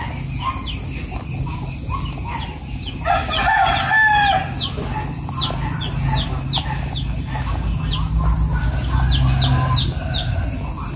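A rooster crows once, about three seconds in, the loudest sound here. Around it, rabbits chew dry feed pellets with quick, crisp crunching ticks.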